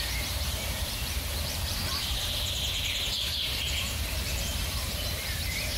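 Pond ambience: bursts of fast rattling, trilled animal calls, three times, over a steady low rumble.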